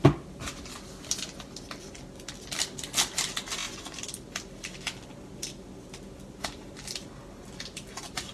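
A thump about half a second in, then the crinkle and tear of a foil trading-card pack wrapper (2018 Panini Prestige football) being peeled open by hand, in a run of short crackles that thin out later.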